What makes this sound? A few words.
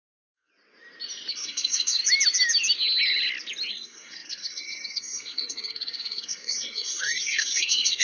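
bird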